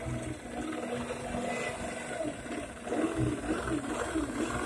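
APQS Millennium longarm quilting machine stitching, its motor hum rising and falling in pitch as it speeds up and slows down with the head's movement, and getting louder about two and a half seconds in.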